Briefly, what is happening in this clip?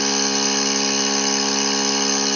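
Cooling-air blower of a turbine-blade thermal barrier coating demonstrator running steadily, blowing cooling air through the specimens with the heating switched off. A constant whirring hum with a high whine over it.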